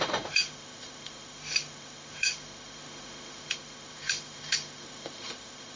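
Irregular sharp metallic clicks with a short ring, about half a dozen over several seconds, as the small steel parts of a homemade jack's welded ratchet handle are handled and fitted together.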